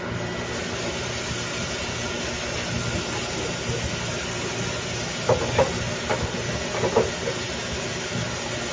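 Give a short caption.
Steady hiss of background recording noise.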